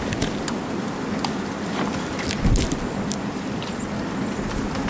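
Grackles moving about a seed pile on snow: scattered sharp ticks and clicks, with a low thump at the start and another about two and a half seconds in, over a steady low background rumble.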